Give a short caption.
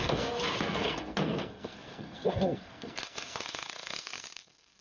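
MIG welding arc running on aluminium tube seams, crackling and buzzing in welding runs that stop and start.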